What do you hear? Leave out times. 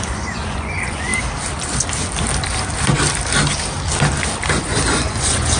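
Light handling sounds: scattered sharp knocks and clicks with some rubbing or scraping.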